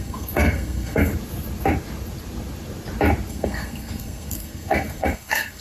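A spoon scooping thick tahini out of a jar, knocking against the jar and measuring cup in a series of sharp, irregularly spaced clicks and taps.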